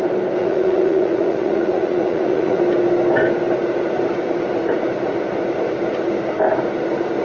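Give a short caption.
Keisei AE100 electric train running, heard from inside the car: a steady rumble with a few clicks and a motor whine that slowly falls in pitch.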